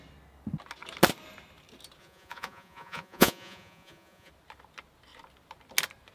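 Pneumatic coil roofing nailer firing nails to fasten metal lath to log walls: three sharp shots about two seconds apart, with light metallic clicking and rattling between them.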